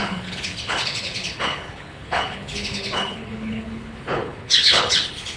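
Sparrows chirping in repeated quick clusters of short high calls, loudest about four and a half seconds in. A faint low drawn-out note sounds underneath about two and a half seconds in.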